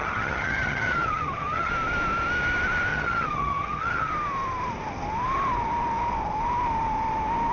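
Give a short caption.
Wind buffeting a body-worn camera's microphone during a fast downhill ski run, mixed with the hiss of skis on packed snow.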